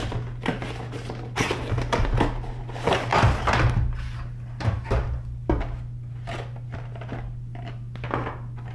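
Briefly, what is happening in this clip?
Hands handling a clear plastic blister tray and a small die-cast model: irregular clicks, taps and crinkles of the plastic packaging.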